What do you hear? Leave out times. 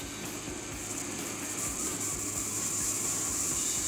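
Motorcycle engine running steadily at cruising speed, mixed with wind and road rumble on the microphone.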